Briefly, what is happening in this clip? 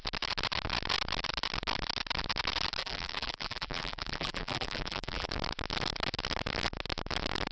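Steady loud rush of wind and road noise from a motorcycle riding at speed, heard through the microphone of a camera mounted on the bike.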